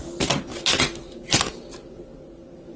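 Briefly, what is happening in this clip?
Trading cards handled by hand.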